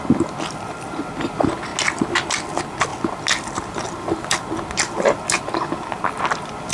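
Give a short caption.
Close-miked chewing of a mouthful of food, with many short wet clicks and smacks of the mouth.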